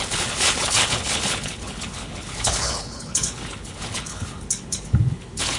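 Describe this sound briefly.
Kitchen handling sounds.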